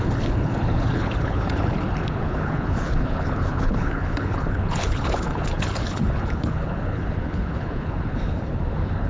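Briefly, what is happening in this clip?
Steady wind and water noise around a fishing kayak on open water.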